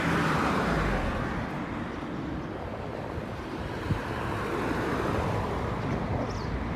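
Street traffic noise: a car or truck going by about half a second in, then a steady hum of road traffic.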